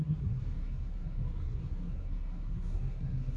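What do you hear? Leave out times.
Cummins L9 straight-six diesel engine and Voith automatic gearbox of an Enviro500 MMC double-decker bus, heard from the rear seats inside the bus.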